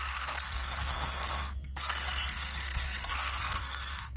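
Toy RC rock crawler's small electric motor and plastic gearbox whirring as its wheels spin in sand, breaking off briefly twice.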